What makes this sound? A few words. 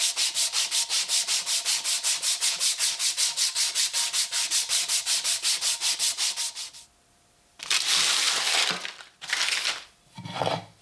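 sandpaper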